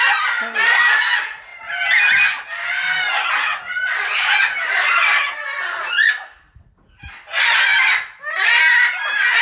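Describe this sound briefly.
Macaws squawking and screeching.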